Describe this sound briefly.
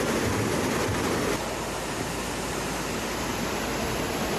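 Waterfall, its water rushing in a steady, even hiss.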